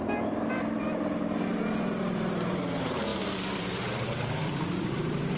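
Douglas DC-3's twin radial engines and propellers droning loudly in a low flyby. The pitch sweeps down as the plane passes overhead, around the middle.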